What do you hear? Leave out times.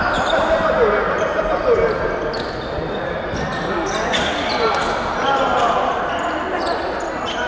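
Live indoor basketball game: the ball bouncing on the court and sneakers squeaking, with players calling out and voices in the hall.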